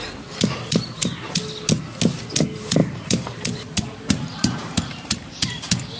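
Cylindrical stone pestle pounding food on a flat grinding stone. The strikes are sharp and steady, about three a second, and begin just under half a second in.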